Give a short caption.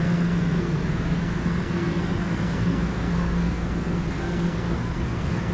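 Toronto subway train running at a steady speed: a continuous loud rumble with a steady electric motor hum.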